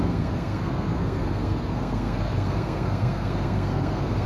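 Caterpillar 320D excavator's diesel engine running at a steady idle.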